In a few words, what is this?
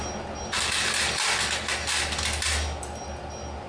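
surgical instruments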